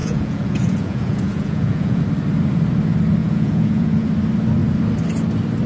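Steady low rumble of engine and road noise heard from inside a vehicle travelling at highway speed, with a few light clicks.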